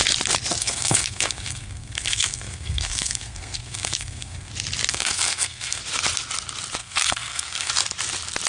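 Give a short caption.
Giraffe browsing on a leafy tree: irregular rustling, crackling and tearing as leaves and twigs are stripped from the branches, with a few sharper snaps.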